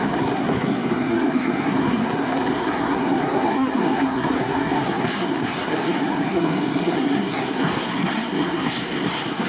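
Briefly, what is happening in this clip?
A freight train hauled by two Class 37 diesel locomotives.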